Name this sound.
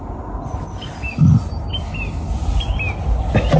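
bird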